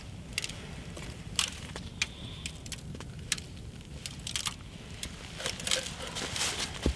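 Irregular crackles and clicks, denser near the end, as a partly frozen whole raw rooster is forced onto a wooden spit over aluminium foil, with a campfire burning close by; a dull knock comes near the end.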